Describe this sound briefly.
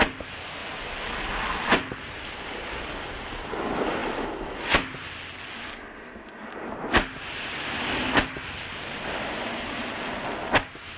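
A 10-break Shogun Decimator shell firing upside down in its fiberglass mortar.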